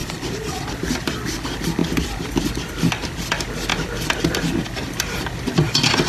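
Small flathead pocket screwdriver working a thermostat base's wire terminal screw: faint scratching and light clicks of metal and plastic, with a run of sharper clicks near the end.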